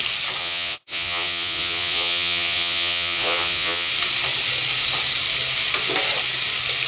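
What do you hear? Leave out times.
Cut flat beans sizzling in hot oil in a kadai, with a metal spatula scraping and knocking against the pan now and then as they are stirred.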